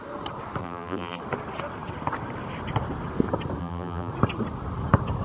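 Basketball bouncing on an outdoor concrete court: scattered, irregular sharp thumps over a low outdoor rumble, with faint voices.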